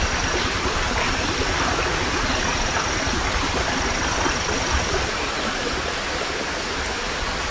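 Steady rushing of a forest stream over rocks, with a low rumble underneath and a faint thin high tone that comes and goes.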